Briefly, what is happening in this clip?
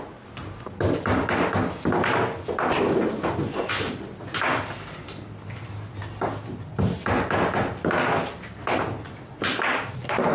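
A hammer strikes metal bottle caps on a wooden work table in many irregular blows.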